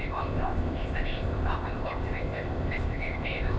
左營區祥和里, Kaohsiung City - in the MRT
Kaohsiung Mass Rapid Transit, from World Games station to Zuoying